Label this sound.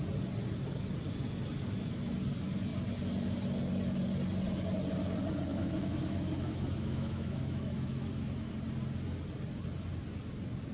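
vehicle engine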